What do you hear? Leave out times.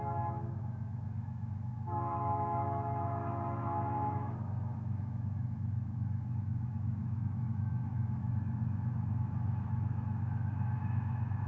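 BNSF GE ES44C4 diesel locomotives sounding their air horn.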